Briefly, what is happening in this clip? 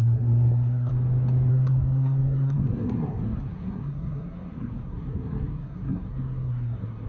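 The 2022 Audi RS 3's turbocharged 2.5-litre inline five-cylinder and sport exhaust, droning as heard from inside the cabin.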